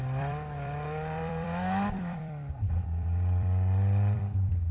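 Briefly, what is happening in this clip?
Mitsubishi Lancer Evolution X's tuned 500 hp turbocharged 2.0-litre four-cylinder revving at low speed on snow.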